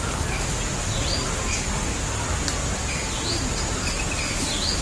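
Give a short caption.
Rural outdoor ambience.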